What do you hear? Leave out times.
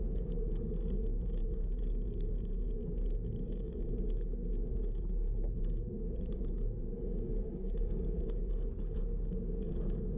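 Steady wind rush on the microphone of a camera riding on a road bicycle at about 35 km/h, with tyre and road noise from the asphalt underneath and a faint scattered crackle.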